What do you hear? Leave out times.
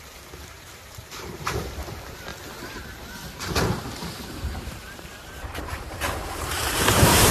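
Electric rock-crawler buggy with a Tesla drive motor crawling over leaf litter and sticks. The tyres give a rustling, crackling noise that swells and fades, with wind buffeting the microphone.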